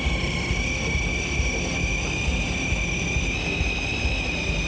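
Shimano Beast Master 2000 electric fishing reel winding in line with a steady high whine that edges slightly higher, hauling up a hooked fish. A low rumble runs underneath.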